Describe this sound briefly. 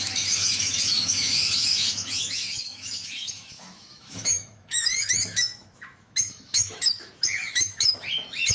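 A flock of caged lovebirds chattering and chirping together in a dense, continuous high-pitched din over a low steady hum.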